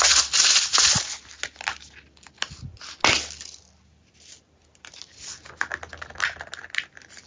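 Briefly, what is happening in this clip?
Hands handling small plastic toy cases: scattered light clicks and taps as the cases are worked open, and several short, noisy bursts as contents such as plastic beads are tipped out onto the slime tray.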